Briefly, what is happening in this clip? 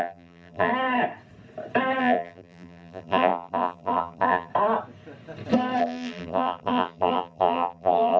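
A performer's voice amplified through a microphone, making wordless vocal sounds in short syllables whose pitch rises and falls.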